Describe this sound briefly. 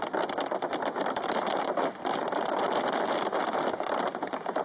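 Rain falling on a car, individual drops ticking sharply and growing denser and louder as the shower builds.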